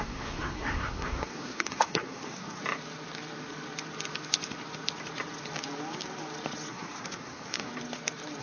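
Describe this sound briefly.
Thin plastic protective film and its backing liner crinkling and rustling as they are handled and peeled over a MacBook's aluminium lid, with scattered light clicks and taps.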